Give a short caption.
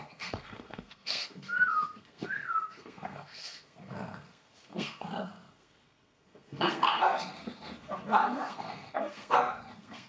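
A frightened pug barking and whimpering.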